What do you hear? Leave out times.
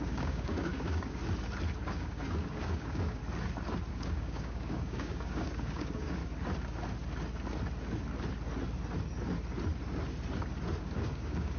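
Jaw crusher breaking rock: a dense run of cracking and knocking impacts over the heavy running of the machine.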